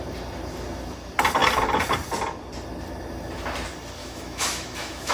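A metal fork stirring in a nonstick saucepan, scraping and clinking against the pot in a short burst about a second in, with a couple of light taps near the end.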